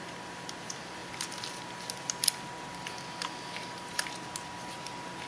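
Scattered light clicks and rustling from plastic wiring-harness connectors being handled at an LS engine's fuel injectors, with a couple of sharper clicks about two and a half seconds in, over a steady hum.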